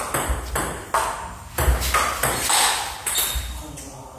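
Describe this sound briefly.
Table tennis rally: a ping-pong ball clicking sharply off rubber paddles and the table in quick back-and-forth exchanges.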